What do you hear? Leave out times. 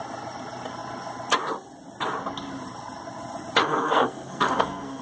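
A vehicle engine idling steadily.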